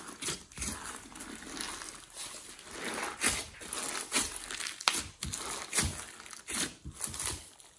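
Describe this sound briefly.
Hands folding, pressing and kneading glossy slime with glitter mixed in, in a glass dish: a string of irregular sticky squelches, crackles and small pops.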